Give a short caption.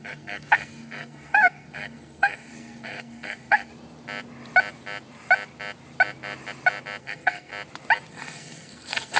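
Fisher F75se metal detector sounding short, repeated target beeps as its coil sweeps back and forth over a large hand-cut iron nail lying next to a piece of silver.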